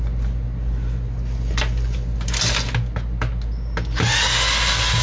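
A cordless electric screwdriver runs for about a second and a half near the end, driving a screw out of the printer's frame. It is preceded by a few sharp clicks and knocks of parts being handled.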